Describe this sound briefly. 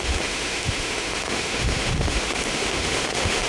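Steady rain falling on a surface, with individual drops ticking through the hiss.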